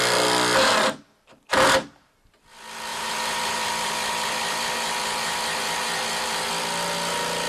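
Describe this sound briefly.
Power drill running in two long spells, its motor pitch dropping under load during the first, with a short burst between them.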